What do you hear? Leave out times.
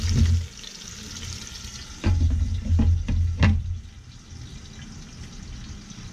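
Two seasoned trout sizzling in a hot oiled pot.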